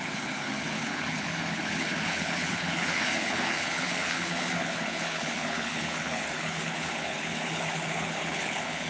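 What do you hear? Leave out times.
Passenger hovercraft's engines and ducted propellers running loudly and steadily with a deep hum.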